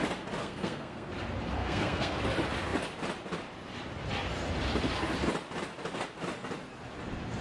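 Intermodal freight train's trailer-carrying flatcars rolling past, a steady rumble with steel wheels clacking irregularly on the track.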